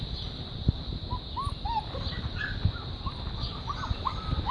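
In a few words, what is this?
puppy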